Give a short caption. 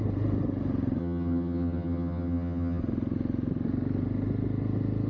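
Dual-sport motorcycle engine running while the bike is ridden slowly, its pitch rising and falling gently with the throttle.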